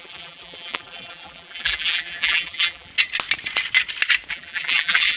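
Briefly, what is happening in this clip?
Agawa Canyon folding saw being folded up by hand.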